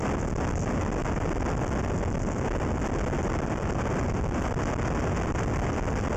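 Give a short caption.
Very loud, steady wind rushing over the microphone of a camera mounted on a motorcycle riding at speed, burying the engine and tyre sound beneath it.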